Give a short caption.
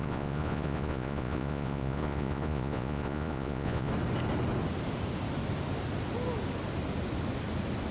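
Steady rushing street noise of city traffic, with no clear single source.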